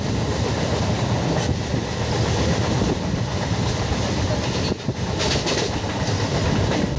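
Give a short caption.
Passenger train running at speed, heard from inside the carriage at the window: a steady rumble and rattle of wheels on the track.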